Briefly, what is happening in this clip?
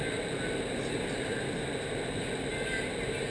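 Steady rush of air in a vertical wind tunnel, heard from inside the flight chamber while flyers are in the airflow.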